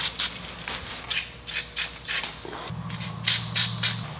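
Aerosol can of PB Blaster penetrating oil sprayed in a series of short hissing squirts, about a dozen of them, onto seized exhaust spigot screws on a motorcycle cylinder head.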